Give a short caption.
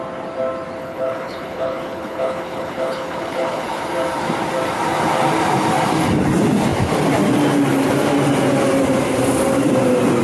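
A level-crossing bell rings in steady pulses as a yellow Seibu Ikebukuro Line commuter train approaches.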